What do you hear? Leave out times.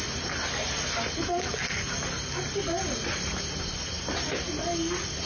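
Crickets chirring steadily in the night, a continuous high-pitched trill that is the loudest sound throughout. A kitten mews a few times over it.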